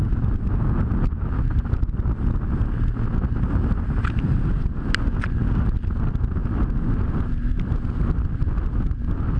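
Wind rushing over the microphone with the steady low drone of a jet ski's engine underneath, and a few sharp ticks near the middle.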